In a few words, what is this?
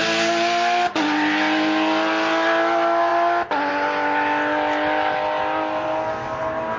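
car engine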